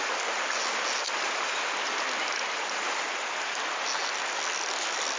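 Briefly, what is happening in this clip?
River water rushing steadily over a shallow, stony riffle.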